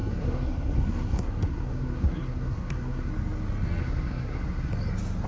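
Steady low rumble of an engine running, with a thin steady hum that fades out a little before three and a half seconds in, and a few faint light clicks and rattles.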